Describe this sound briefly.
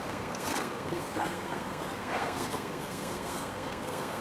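Hands handling and turning a canvas sneaker.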